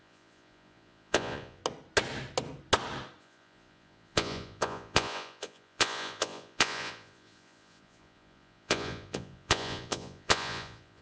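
Hammer striking a steel punch to set a rivet through a leather helmet liner into the steel shell: three runs of sharp metallic taps, five to seven strikes each, with short pauses between runs.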